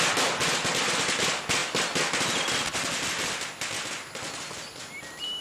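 Rural background ambience: a dense, rapid crackling buzz of insects with a few short bird chirps, fading toward the end.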